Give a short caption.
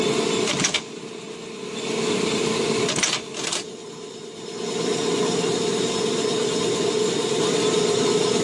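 Brown & Sharpe #00 automatic screw machine running and cutting copper stock under a flow of cutting oil: a loud, steady mechanical hum with a constant tone.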